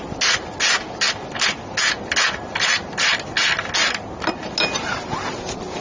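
Socket ratchet wrench clicking through its back strokes, about two strokes a second, as a bolt holding the belt guide spindle is worked loose. The strokes stop about four seconds in, followed by a couple of light clicks.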